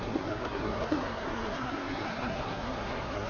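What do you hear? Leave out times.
Diesel engine of an HGV tractor unit running steadily at low revs while the lorry manoeuvres slowly, heard from inside the cab.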